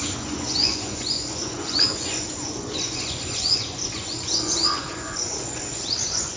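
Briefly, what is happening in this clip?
Birds calling.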